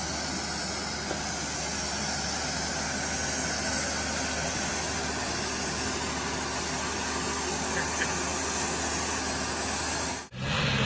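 Diesel engine of a log-laden semi-truck running with a steady low hum under a loud even hiss. About ten seconds in it cuts off abruptly and a louder, deeper truck engine takes over.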